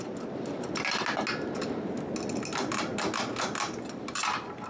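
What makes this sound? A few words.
ceiling fan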